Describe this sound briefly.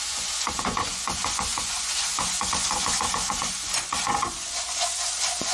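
Dried young hairtail sizzling in oil in a frying pan while a silicone spatula stirs in gochujang. A steady sizzle opens it.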